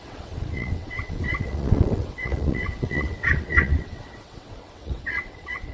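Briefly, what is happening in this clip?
Zebrawood turkey pot call played by hand, the striker drawn across the friction surface to give runs of short, high turkey notes with brief gaps between runs.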